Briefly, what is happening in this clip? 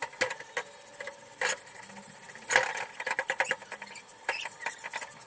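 Irregular clicks and taps as a roti is pressed and shifted with a folded cloth on a hot iron tawa.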